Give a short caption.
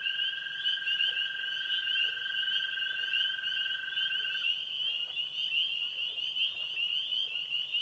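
Spring frog chorus: spring peepers calling in a dense, fast, high-pitched peeping.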